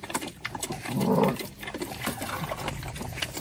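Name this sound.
calf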